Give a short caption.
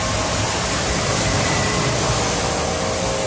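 Mark VII SoftWash XT rollover car wash gantry running its spinning brushes along a car: a steady rush of spraying water and brush noise over a constant motor hum. On this pass the brushes are not making contact with the car.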